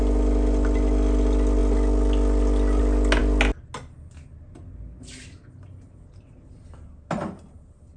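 AEG espresso machine's pump running steadily as it pushes hot water through to warm up, then cutting off suddenly about three and a half seconds in. Faint clicks follow, and a single knock comes near the end.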